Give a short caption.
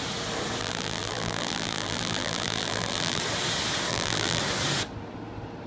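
Pressure washer lance spraying a jet of water onto a car's paintwork.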